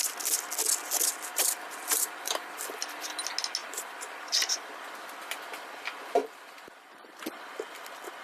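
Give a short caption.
Kitchen knife chopping lettuce on a plastic cutting board.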